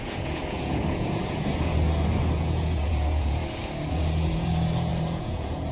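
A pressure washer's engine runs with a steady low hum while the wand's water jet hisses onto asphalt. The engine note dips briefly a little past halfway.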